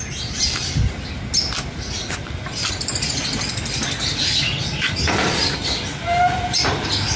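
Outdoor background with scattered short bird chirps and a few sharp clicks or knocks, the loudest just before the end.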